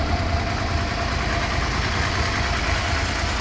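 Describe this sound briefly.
2003 Suzuki SV650S's 645 cc V-twin engine idling steadily.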